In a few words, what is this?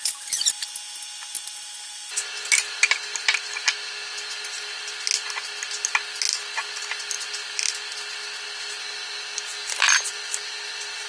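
kitchen utensils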